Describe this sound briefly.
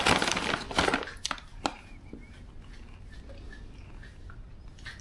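A foil-lined paper snack bag crinkling as a hand shakes it and rummages inside for a cookie.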